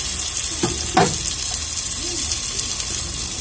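Onion, tomato and spice masala frying in oil in a karahi, a steady sizzle. About a second in there is one sharp knock, the spatula against the pan.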